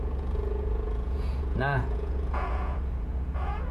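A steady low background hum with a faint higher steady tone above it, unchanged throughout, with one short spoken word about two seconds in.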